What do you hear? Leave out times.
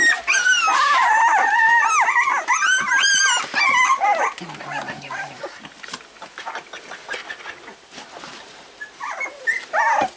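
Four-week-old Parson Russell Terrier puppies whining, yipping and play-growling as they tussle.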